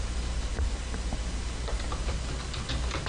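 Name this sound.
computer keyboard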